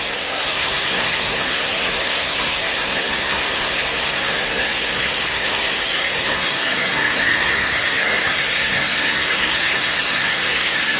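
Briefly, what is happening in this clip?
Band sawmill ripping lengthwise through a long teak beam: the blade runs steadily through the wood with an even sawing hiss and a constant high whine.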